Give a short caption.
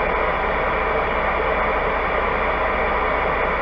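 Steady, even hiss and hum inside a stopped semi-truck's cab, picked up by a dash cam microphone while the truck idles.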